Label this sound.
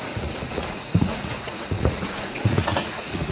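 footsteps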